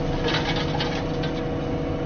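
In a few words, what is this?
tipping trolley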